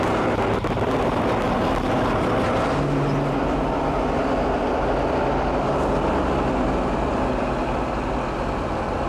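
High-pressure sewer jetter running at work: the steady rush of the water jet blasting through a large corrugated drain pipe over the constant drone of the jetter's engine.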